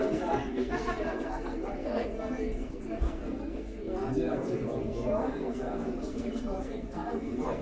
Hochfelden, Schweiz - restaurant frohsinn
restaurant frohsinn, stadlerstr. 2, 8182 hochfelden
Hochfelden, Switzerland, 1 April 2015, 19:29